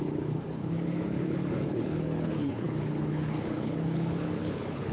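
A motor vehicle's engine running steadily with a low hum that wavers slightly in pitch.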